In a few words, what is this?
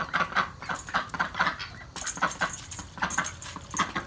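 ducks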